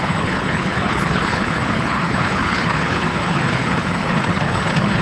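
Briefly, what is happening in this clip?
Two SNCF BB 66000 diesel-electric locomotives idling at a standstill: a steady low engine rumble.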